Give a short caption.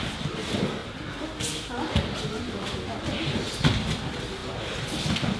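Grapplers rolling on foam mats: frequent short thuds and scuffs of bodies hitting and sliding on the mat, over indistinct chatter from many people around the room.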